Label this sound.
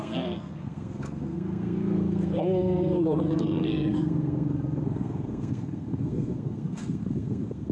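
engine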